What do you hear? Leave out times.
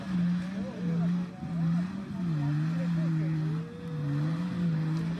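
A modified off-road 4x4's engine revving up and down under heavy load as the truck climbs a steep, rocky dirt slope, its pitch rising and falling with the throttle.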